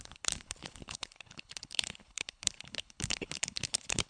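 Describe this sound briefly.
A small printed packet being crinkled and squeezed between the fingers right at a condenser microphone. It gives a dense run of fast, crisp crackles with a few brief pauses.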